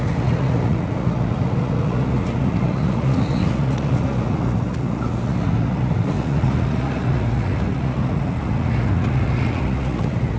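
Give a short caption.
Car driving, with steady road and engine noise heard from inside the cabin.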